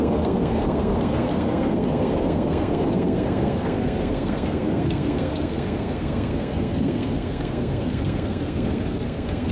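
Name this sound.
thunderstorm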